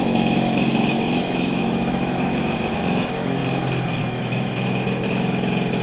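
Zenoah G26, a 26 cc single-cylinder two-stroke gasoline engine with magneto ignition, running at a steady speed while turning the propeller of a model airplane on a ground run.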